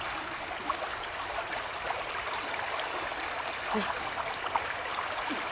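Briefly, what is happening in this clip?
Shallow rocky stream running steadily over stones, a constant rush of flowing water with a few faint short ticks.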